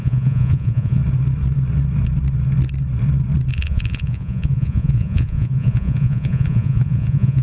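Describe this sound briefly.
Steady road and wind noise of travel along a road, a constant low drone, with a couple of brief faint ticks.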